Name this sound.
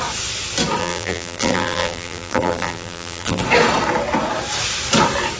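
spatula stirring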